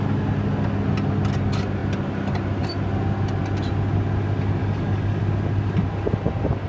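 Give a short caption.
Caterpillar D7R Series 2 crawler dozer's diesel engine running steadily as the machine pulls its multishank ripper through soil.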